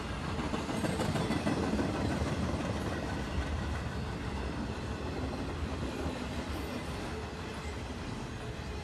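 Intermodal freight train's well cars, loaded with highway trailers and containers, rolling past close by: a steady rumble of steel wheels on the rails with some clickety-clack. It swells slightly about a second in.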